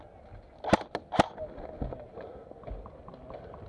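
Airsoft gunfire: four sharp snaps, one at the start and three close together around a second in, then a faint, fast patter of ticks that carries on to the end.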